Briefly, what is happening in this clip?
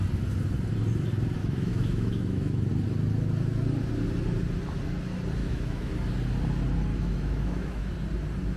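Street traffic.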